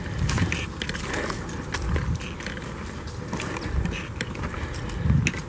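Footsteps crunching on loose gravel and dry leaves, about one slow step a second.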